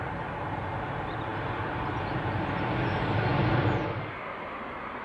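Jet engines of an Airbus A380 running as the airliner rolls along the runway: a steady jet noise with a low rumble that swells about three seconds in. About four seconds in it cuts off abruptly to the quieter jet sound of a Boeing 787 on final approach.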